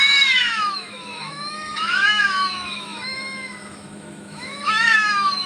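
Two cats caterwauling at each other in a territorial standoff: three long, wavering yowls that rise and then fall, at the start, about one and a half seconds in and about four and a half seconds in, with short pauses between.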